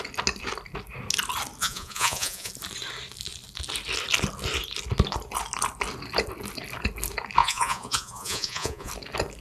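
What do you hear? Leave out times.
Biting and crunching into crisp honey-glazed Kyochon Honey Combo fried chicken, with chewing.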